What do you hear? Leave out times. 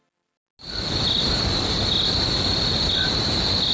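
Crickets chirping.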